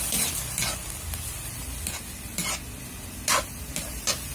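Metal spatula scraping and clinking against a wok as chicken and squid balls are stir-fried in soy sauce, over a steady sizzle. About seven sharp scrapes stand out, the loudest a little past halfway.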